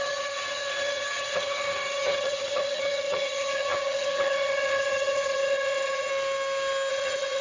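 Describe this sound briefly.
Euroflex Monster handheld vacuum motor running with a steady high-pitched whine and rushing air.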